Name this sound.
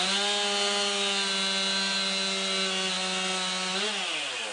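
chainsaw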